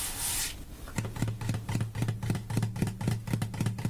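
Hands rubbing across an acoustic guitar and its soft padded gig bag lining, then a run of small quick clicks with a low steady note ringing underneath from about a second in.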